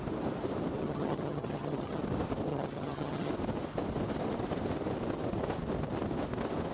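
Wind buffeting the microphone together with road noise from a moving car, a steady low rumble with no let-up.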